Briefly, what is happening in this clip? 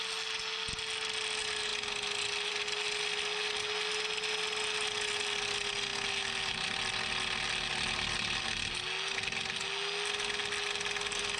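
Electric angle grinder running continuously as it grinds off the head of a bracket bolt that spins in its locking groove.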